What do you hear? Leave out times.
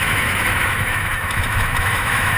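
Wind rushing over the microphone of a camera on a moving bicycle, with a low rumble of tyres rolling on cracked asphalt.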